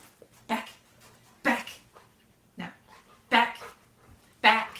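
A dog barking, about six single barks roughly one a second, the loudest near the end.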